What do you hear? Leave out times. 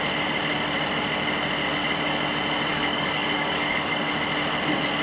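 Idling truck engine, a steady hum with a constant high whine.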